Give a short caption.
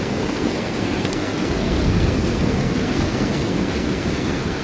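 Thunderstorm: steady rain with several low rolls of thunder swelling and dying away.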